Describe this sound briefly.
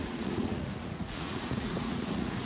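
Dog sled runners scraping and clattering over the rough crust of a glacier, a steady rattle from a sled with no suspension.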